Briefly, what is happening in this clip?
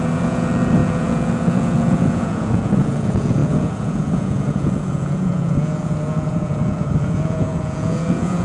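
Snowmobile engine running steadily under way on a packed snow trail.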